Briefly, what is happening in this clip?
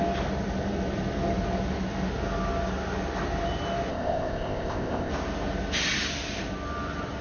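CNC turn-mill machining center running: a steady machine hum with a couple of held tones, broken several times by short spells of hissing.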